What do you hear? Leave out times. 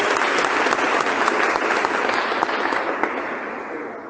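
Crowd applauding with many hands clapping.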